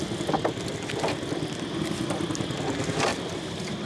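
Small boat's engine running steadily, with a few sharp knocks: one about half a second in, one at about a second and a quarter, and a louder one near three and a quarter seconds.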